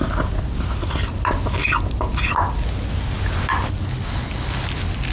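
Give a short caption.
Food-prep handling sounds over a glass bowl of shredded raw potato: a few light clicks and taps.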